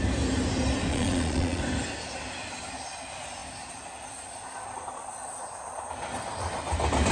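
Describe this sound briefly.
A train rolling past on the track.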